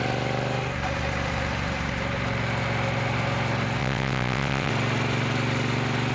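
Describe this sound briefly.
Triumph Speed Twin 900's parallel-twin engine running under way with the motorcycle being ridden. Its note climbs steadily and breaks and drops back briefly a few times.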